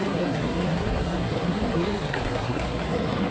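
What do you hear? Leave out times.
Wind buffeting the microphone of a camera on a moving bicycle, a steady low rumble of riding along city pavement.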